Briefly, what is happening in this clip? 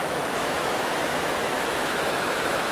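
Shallow mountain river rushing over boulders, a steady loud rush of water.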